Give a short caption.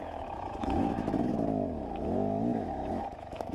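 2019 KTM 300 XC's two-stroke single-cylinder engine revving up and down over and over as the dirt bike is ridden along a rough bush trail.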